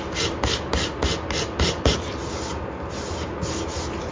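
Hand-held nail file scraping old varnish off a wooden box in quick back-and-forth strokes, about three or four a second, slowing near the end.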